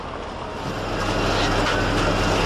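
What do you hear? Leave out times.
Street noise with the rolling rumble of a tram on its tracks.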